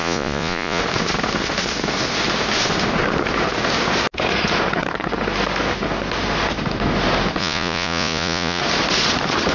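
Wind buffeting a phone microphone held at the open window of a moving car, mixed with road and engine noise, as a continuous loud crackling rush. It cuts out for an instant about four seconds in.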